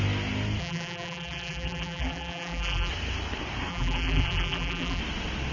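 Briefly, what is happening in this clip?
Traffic on a rain-soaked street.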